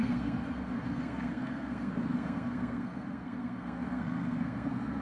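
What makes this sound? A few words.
hum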